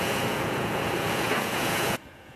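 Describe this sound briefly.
Sea water rushing and splashing along the hull of a ship under way, with wind buffeting the microphone and a steady machinery hum underneath.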